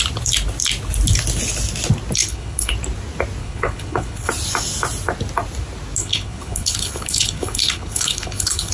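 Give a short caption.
Close-miked hair handling: irregular crackles and sharp clicks as fingers and a purple plastic hair tool work through the hair.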